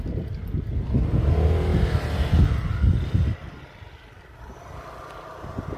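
A motor vehicle passing close by, its engine note rising and then falling in pitch, mixed with wind buffeting the microphone; about three and a half seconds in it fades to a quieter background hum.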